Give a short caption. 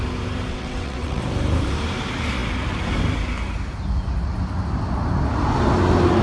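Car engines and road traffic running steadily.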